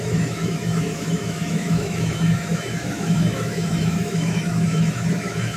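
Inflatable bounce house's electric blower running steadily: a constant low hum and whir of air.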